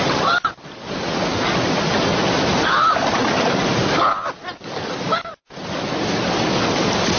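Fast, rushing river water, steady and noisy, over which an animal gives several short cries. The sound cuts out abruptly twice.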